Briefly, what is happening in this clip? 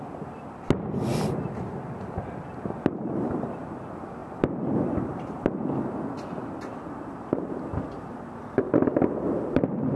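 Distant fireworks bursting.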